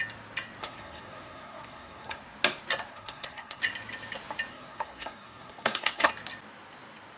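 Small metal hardware clicking and clinking in irregular clusters as a nut, washer and bolt are worked off a terminal of a MIG welder's rectifier.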